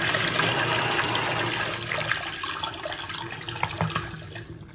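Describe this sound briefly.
Overpowered flush of a miniature Saxonette toilet bowl.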